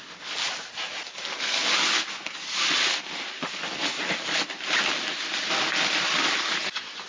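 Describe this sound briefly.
Rustling of a fabric carry bag as wooden folding-furniture parts are pulled out and handled.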